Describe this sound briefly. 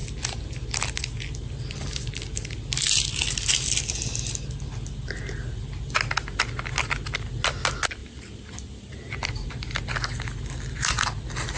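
Crinkly plastic lollipop wrapper being torn and peeled off by hand.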